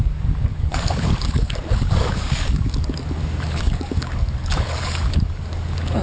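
Several bursts of splashing as a hooked northern pike thrashes at the surface beside a kayak and is brought into a landing net, over a steady low rumble of wind on the microphone.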